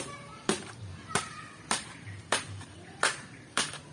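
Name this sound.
coconut husking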